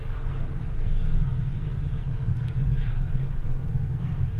warehouse fence. contact microphone + electromagnetic antenna.